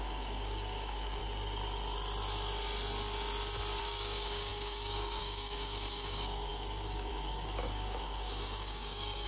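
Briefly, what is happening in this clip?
Bench grinder running, with the steel jaws of cuticle nippers pressed against its spinning wheel: a steady grinding hiss over the motor's hum.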